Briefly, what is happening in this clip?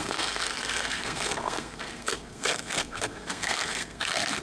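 Bark being pried and peeled off a felled log by hand: irregular crackling, crinkling and tearing with many sharp snaps.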